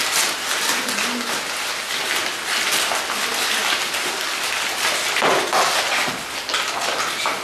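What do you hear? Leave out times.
Aluminium foil and paper wrappers being crumpled and unwrapped by several children's hands, a continuous crinkling crackle.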